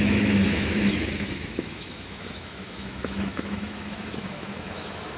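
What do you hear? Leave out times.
A motor vehicle passing.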